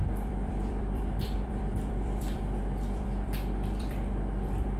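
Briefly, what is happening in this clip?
A steady low hum runs under many small, scattered crackles and clicks: crisp pani puri shells being cracked open with the fingers and chewed.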